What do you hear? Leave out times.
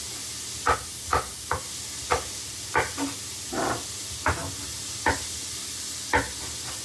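Chef's knife chopping green chilies on a wooden chopping board.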